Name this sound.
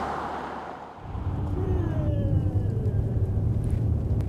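car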